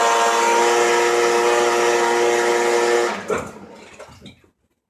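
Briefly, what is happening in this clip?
Small Stihl two-stroke engine running after a cold start at ten below zero.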